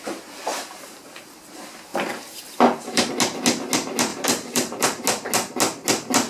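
Rapid, even series of sharp strokes on a leaded stained-glass panel, about five a second, starting about two and a half seconds in and stopping shortly before the end; softer handling noises come before it.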